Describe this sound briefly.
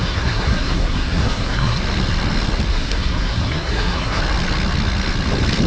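Wind buffeting the microphone over the rumble and rattle of a mountain bike rolling fast down a rough dirt track.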